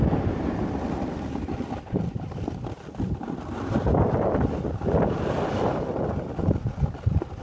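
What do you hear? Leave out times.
Wind buffeting the microphone, mixed with the hiss and scrape of skis sliding over packed snow as the skier follows downhill.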